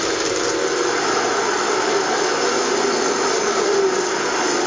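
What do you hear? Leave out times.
Recorded stock-car race engine noise from a Hot Wheels Legends to Life diecast display's built-in small speaker: a steady, dense engine sound with no voices over it.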